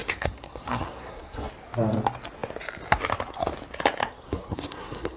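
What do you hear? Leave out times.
Teeth biting and crunching frozen ice, in sharp separate crunches over a steady electrical hum.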